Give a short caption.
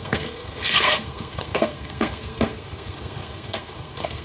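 Silicone spatula stirring thick, wet chocolate cake batter in a mixing bowl.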